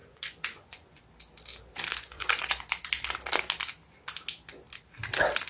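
Foil booster-pack wrapper crinkling and crackling in quick runs as fingers pull at its crimped top seam, a stiff seam that resists tearing open. There is a brief pause about two-thirds of the way through.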